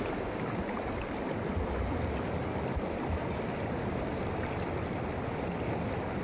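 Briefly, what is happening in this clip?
Shallow mountain river flowing fast over stones: a steady, even rush of water.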